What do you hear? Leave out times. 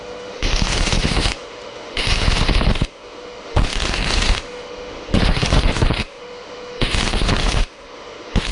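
Stick (arc) welding a thin steel pipe to a steel plate.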